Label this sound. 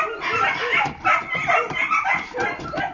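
puppy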